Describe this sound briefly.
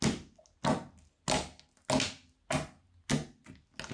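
Hands kneading and squeezing bead-filled slime.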